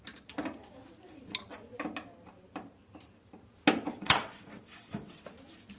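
Long screwdriver working a screw inside a washer dryer's drain-filter recess: scattered metallic clicks and clinks of the tool against the screw and housing, with two louder clinks about three and a half seconds in.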